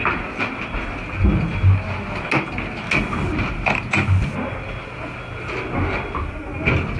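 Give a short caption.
Kone elevator doors sliding shut.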